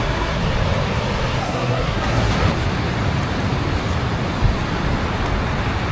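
Steady rushing of wind buffeting the microphone, mixed with the wash of ocean surf.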